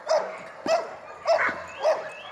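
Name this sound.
dog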